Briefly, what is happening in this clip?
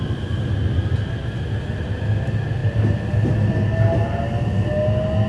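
JR West 321 series electric train running, its traction motors and inverter whining in several tones that rise slowly in pitch as the train gathers speed. Under the whine is a steady low rumble of wheels on rail, with scattered clicks.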